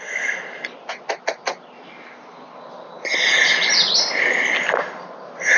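Outdoor birds chirping in short bursts of calls, with a quick run of four sharp clicks about a second in.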